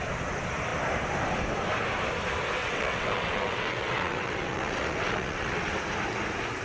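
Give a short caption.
Boeing 787-8 Dreamliner's GEnx-1B turbofan engines on landing approach.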